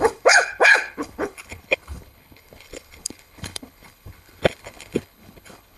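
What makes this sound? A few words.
puppy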